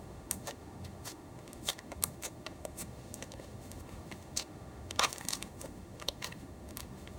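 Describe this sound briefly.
Creamy slime with foam beads being squished, poked and stretched by hand, giving quiet, scattered crackles and small pops.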